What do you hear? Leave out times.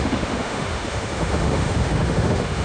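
Heritage steam train's carriages rumbling along the track, heard close from the carriage side.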